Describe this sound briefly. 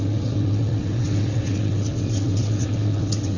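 Stiff paper petals rustling and crinkling as a handmade paper rose is rolled and pressed into shape by hand, in small scattered crackles over a steady low hum.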